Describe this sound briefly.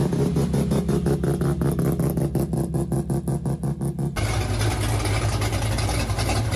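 Engines of modified cars driving out at close range. First an old Mazda hatchback's engine with a loud, fast-pulsing exhaust.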